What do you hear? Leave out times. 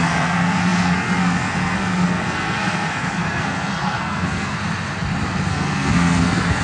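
Claas Jaguar 820 forage harvester at work, its engine running under load with a steady drone while chopped grass rushes out through the spout into the trailer. The engine of the tractor pulling the trailer alongside runs with it.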